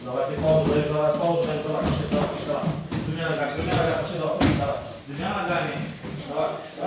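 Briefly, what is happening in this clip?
Irregular thuds and slaps of children's bare feet landing on judo tatami mats as they jump over crouching partners.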